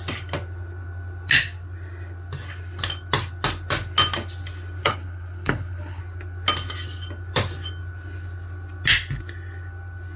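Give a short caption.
A metal spoon clinking and scraping against a bowl and a plate as mushy peas are spooned out: a run of sharp irregular clinks and taps.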